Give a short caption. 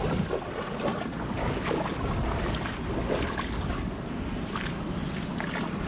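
Footsteps in flip-flops sloshing through shallow floodwater on a paved street, under a steady rush of wind on the microphone.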